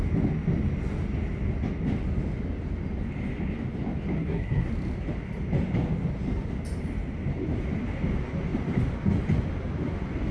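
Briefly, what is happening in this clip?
R46 subway car running on the rails, heard from aboard.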